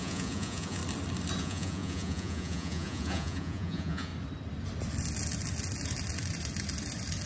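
A steady low engine hum, running evenly without revving.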